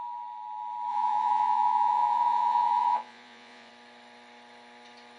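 Emergency Alert System attention signal: the steady two-tone alert, 853 and 960 Hz sounded together, played through a radio. It is the tone that comes before an EAS test message. It grows louder about half a second in and cuts off suddenly about three seconds in, leaving a faint steady hum.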